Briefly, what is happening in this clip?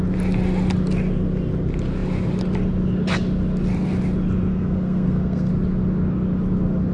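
A steady mechanical hum holding one low pitch throughout, with a few light clicks over it.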